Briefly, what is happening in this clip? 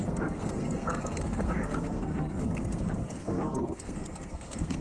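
Wind buffeting the phone microphone as an e-bike rides along a road, with a steady rumble and many short knocks and rattles throughout.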